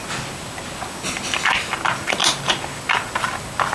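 Small makeup containers and tools clicking and clacking together as they are picked up and put down, a quick irregular run of sharp clicks starting about a second in.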